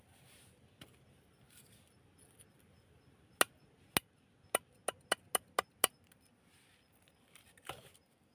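Machete blade chopping a small piece of fresh bamboo on a wooden board: two sharp chops, then six quick ones about four a second, and a softer knock a couple of seconds later.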